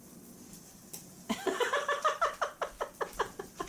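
A person laughing hard: a run of quick, pitched "ha" pulses, about five a second, starting about one and a half seconds in.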